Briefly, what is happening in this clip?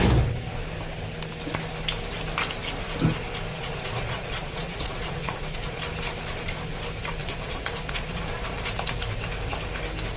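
Plaster of Paris and water being spatulated by hand in a plaster bowl: a steady run of faint scraping and clicking strokes.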